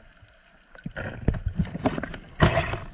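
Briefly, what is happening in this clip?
Underwater sound on a camera carried by a freediver: muffled water noise with scattered clicks and crackles.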